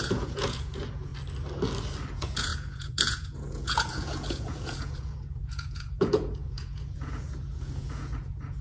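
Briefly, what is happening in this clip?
Small hard objects clicking and knocking on a tabletop as they are handled and gathered by hand.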